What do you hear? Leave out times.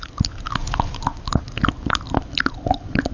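Close-up chewing and biting sounds of a banana being eaten: a long run of short, irregular mouth clicks and smacks.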